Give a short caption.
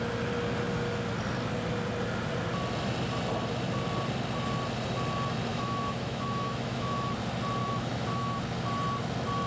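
Case 650M WT crawler dozer's diesel engine running steadily as it works.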